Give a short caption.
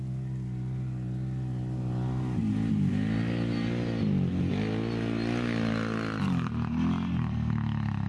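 Can-Am Renegade 1000 rally quad's V-twin engine revving up and down hard, its pitch rising and falling again and again as it rides over rough sandy ground.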